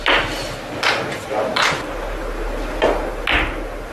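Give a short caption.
Snooker balls clicking on a match table: a cue tip striking the cue ball and balls knocking into each other.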